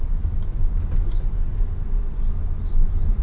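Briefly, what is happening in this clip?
Car driving along a city street: a steady low rumble of road and wind noise.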